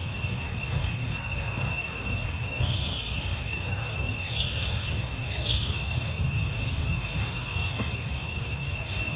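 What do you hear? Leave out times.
Insects droning steadily at a high pitch, over a low rumble.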